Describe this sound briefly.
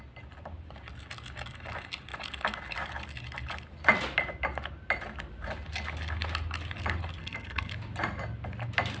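Metal spoon stirring and scraping a thick, sticky paste of liquorice-root (mulethi) powder, turmeric and milk in a glass bowl, with small irregular clicks of the spoon against the glass.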